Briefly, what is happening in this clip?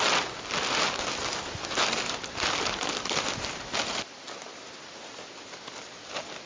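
Dry sticks and brush being handled and piled onto a debris shelter, rustling and crackling irregularly with sharp snaps, along with the crinkle of the plastic tarp beneath.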